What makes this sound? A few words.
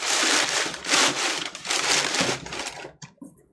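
packing paper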